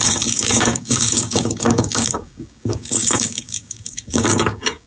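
Loose costume jewelry handled in a pile: beads and small metal pieces clinking and rattling against each other in several irregular bursts, with some rustling.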